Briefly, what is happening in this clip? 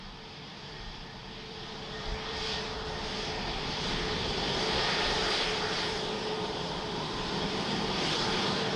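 Airbus A321neo's twin jet engines at taxi power as the airliner rolls past: a steady whine over a rumble.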